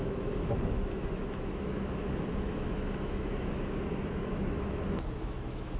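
Steady road and engine noise inside a moving car's cabin, with a slight change in its texture about five seconds in.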